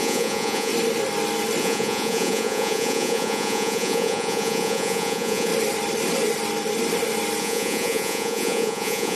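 Pillar drill running steadily, its bit drilling into a Fiat 480 tractor brake shoe.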